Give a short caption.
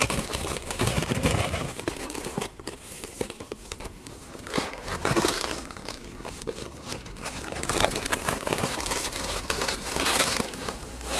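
Oil-stained brown paper packet being opened, shaken out and handled, its paper crinkling and crackling in a long run of irregular rustles.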